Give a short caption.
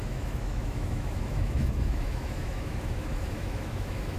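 Inside the cabin of a moving BMW car: a steady low rumble of engine and tyre road noise while driving, with no belt squeal to be heard.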